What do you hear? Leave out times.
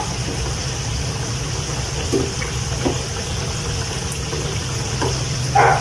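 Sweet potato chunks frying in oil in a pan with a steady sizzle, and a few light clicks of a spatula against the pan.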